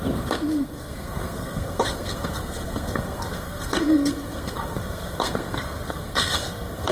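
Tennis ball struck by rackets in a rally: three loud sharp racket hits from the near player, about three seconds apart, with fainter hits and ball bounces on the clay court between them.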